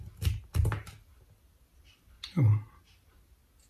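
Small hand cutters snipping through a sealed paint tube: a few sharp clicks and crunches within the first second or so.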